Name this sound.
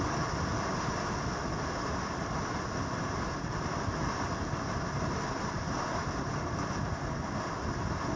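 vehicle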